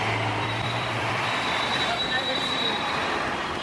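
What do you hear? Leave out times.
Dense city road traffic: engines running and tyres on the road, with many short horn honks from the surrounding vehicles.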